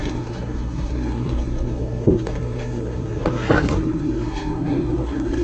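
A trading card and a clear plastic card holder being handled in gloved hands: faint rubbing and sliding, with a sharp plastic click about two seconds in and a lighter knock about three and a half seconds in.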